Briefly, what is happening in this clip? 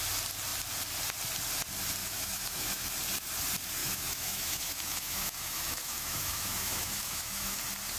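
Tilapia sisig sizzling on the heat: a steady hiss with frequent small crackles.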